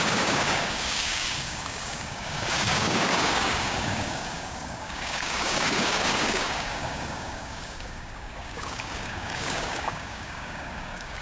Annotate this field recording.
recording morning sea just right at the sea:)